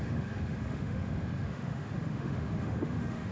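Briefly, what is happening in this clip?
Motorcycle riding through a road tunnel: steady engine and road rumble, with wind on the microphone.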